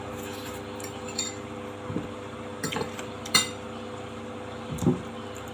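Metal fork clinking and scraping against a glass plate, a few separate clinks with the loudest about three and a half seconds in as the fork is set down on the plate, then a dull knock near the end.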